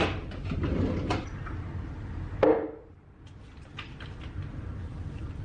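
Skincare containers being handled: small clicks and taps, and one sharp knock about halfway through as something hard is set down, ringing briefly.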